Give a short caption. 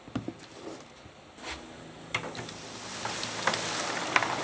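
Round donut dough balls deep-frying in a large pot of hot oil.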